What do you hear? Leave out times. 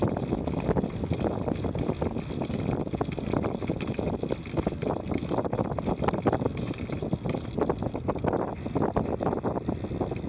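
Wind noise buffeting the microphone of a camera on a bicycle riding at about 25 to 30 km/h: a continuous gusty rush that never lets up.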